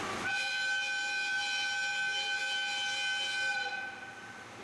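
ED76 electric locomotive's whistle sounding one long steady blast, several tones together, for about three and a half seconds before it fades out, over steady background noise: a departure whistle.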